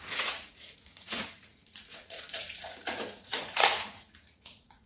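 Plastic and paper packaging rustling and crinkling in a string of short bursts as a set of cups is unwrapped by hand, the loudest a little under four seconds in.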